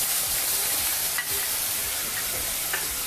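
Tomato purée and garlic paste dropped into hot mustard oil and spices in a kadhai, sizzling loudly as soon as they hit the oil and then frying steadily, with a few light clicks of the spatula stirring it.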